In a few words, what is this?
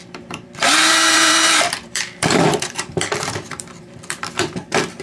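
cordless drill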